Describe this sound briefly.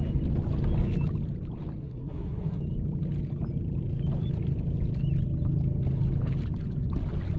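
Motorized bangka (Philippine outrigger boat) engine running steadily, with a few short knocks over it.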